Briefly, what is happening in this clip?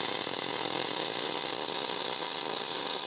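Wire-feed (MIG) welder arc crackling and hissing steadily while welding a turbo exhaust downpipe.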